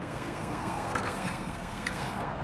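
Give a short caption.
A new cast-iron brake drum being cleaned: a long spray hiss of aerosol brake cleaner and the rub of rags.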